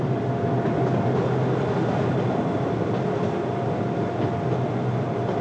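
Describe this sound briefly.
Zilker Eagle miniature train running along its track, heard from aboard: steady running noise with a low hum.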